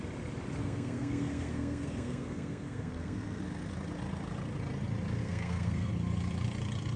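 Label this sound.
traffic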